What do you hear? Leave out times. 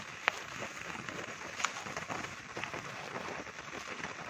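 A burning sparkler stick, used as a long fuse, fizzing and crackling steadily as it spits sparks, with a few sharp cracks scattered through.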